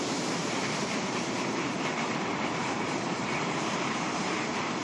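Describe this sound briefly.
Steel barge sliding down a shipyard slipway at launch.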